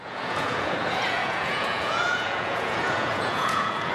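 Echoing din of a busy volleyball gym: many overlapping voices of players and spectators, with a few sharp ball hits near the end.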